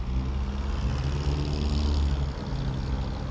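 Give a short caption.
Car engine pulling away and accelerating.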